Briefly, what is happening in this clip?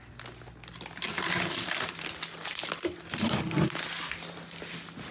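Liquid poured from a glass carafe into a plastic thermos jug over a steady low hum.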